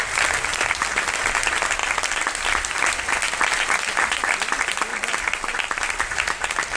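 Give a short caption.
Audience applauding: many hands clapping together in a dense, steady ovation.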